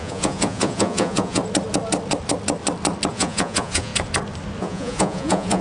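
A cleaver chops quickly through a slab of oranda, a puffed-grain candy, striking a plastic cutting board with sharp, even knocks at about five a second. The chopping breaks off briefly about two-thirds of the way in, then picks up again.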